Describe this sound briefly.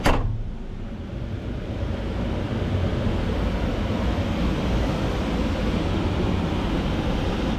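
Cat 730 articulated dump truck's diesel engine idling steadily, with several sharp clicks and clunks of the cab door and latches.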